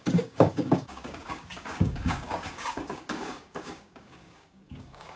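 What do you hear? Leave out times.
Irregular scraping and rubbing on timber, broken by knocks.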